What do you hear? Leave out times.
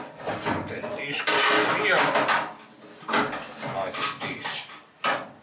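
Metal clanking and scraping as old scooter frame parts and a steel body panel are handled and set against each other on a workbench.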